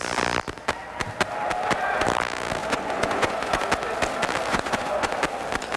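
Audience applauding, with many sharp individual claps standing out irregularly against a steady wash of clapping and crowd noise.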